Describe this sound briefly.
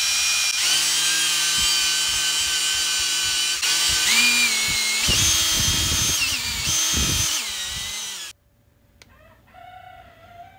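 Power drill spinning a paddle mixer through a bucket of resin, its motor whine shifting up and down in pitch as the speed changes.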